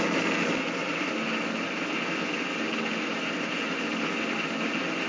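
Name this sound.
lathe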